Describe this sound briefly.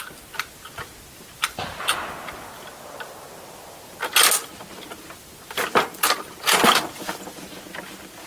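Metallic clicks and clacks of a Carcano M38 bolt action being worked as the rifle is loaded.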